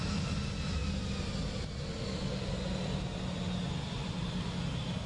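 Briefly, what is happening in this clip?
Airbus A320's twin jet engines at high thrust during the takeoff roll: a steady jet noise that grows louder as the aircraft nears.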